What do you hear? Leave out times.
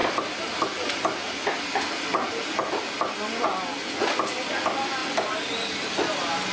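Knife strokes cutting a barracuda on a wooden chopping block.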